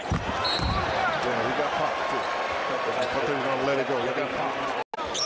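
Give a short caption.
Live basketball game sound in a large arena: a basketball bouncing on the hardwood court, short sneaker squeaks and crowd voices.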